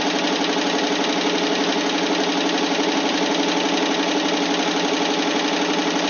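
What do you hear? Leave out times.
Barudan multi-needle embroidery machine sewing a logo onto a cap, its needle running fast and steady.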